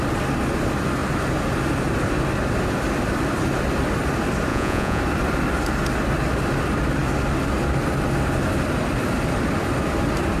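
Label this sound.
airport engine noise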